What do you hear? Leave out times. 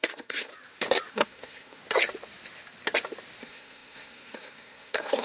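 Steel ladle scraping and clinking against an aluminium pot in irregular strokes, stirring a scrambled egg fry over a faint sizzle.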